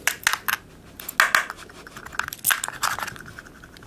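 A bunch of steel and brass keys clicking and scraping against the glass screen of a Samsung P3 MP3 player. A run of sharp clicks, with a rasping scrape in the middle.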